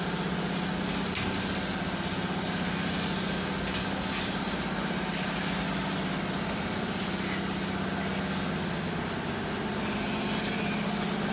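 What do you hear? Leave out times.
Workshop machinery running with a steady hum under a constant hiss.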